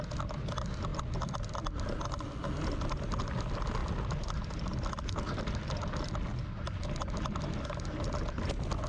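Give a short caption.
Mountain bike ridden along a dirt and gravel trail: a steady low rumble of tyres on the ground with a constant rapid clatter and rattle of the bike over bumps.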